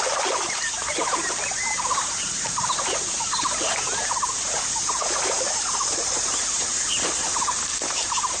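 Wetland wildlife ambience: many short chirps and rapid trills from small animals, over a high insect buzz that pulses steadily.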